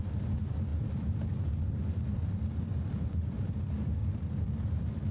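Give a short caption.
Steady low rumble of a Toyota car driving on a rain-soaked road, heard from inside the cabin, with heavy rain on the car and the hiss of tyres on the wet surface.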